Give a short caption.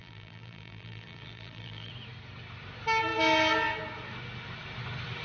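Diesel locomotive approaching, its engine rumble growing steadily louder.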